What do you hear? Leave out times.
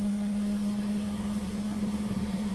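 Solaris Urbino III 12 city bus's diesel engine running as the bus drives, heard from inside the passenger cabin.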